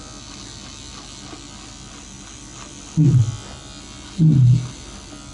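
Philips Series 1000 electric shaver buzzing faintly and steadily as it is run over the face. Twice a short vocal sound from the man cuts in, about three and about four seconds in.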